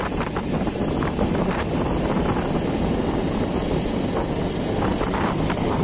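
Steady wind rush on the microphone of a moving motorcycle, with the bike's engine running underneath.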